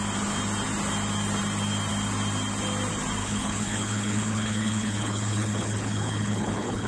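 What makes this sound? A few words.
diesel train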